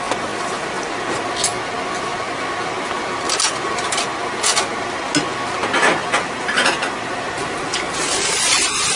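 Kitchen work at a large stainless steel pot: a handful of sharp knocks and clinks of a utensil against the pot over a steady background hum. Near the end a rustling hiss builds as a plastic-wrapped load of meat goes into the pot.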